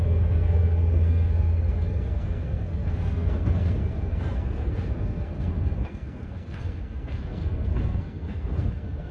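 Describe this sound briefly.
Siemens ER20CF diesel-electric locomotive departing with a freight train of tank wagons.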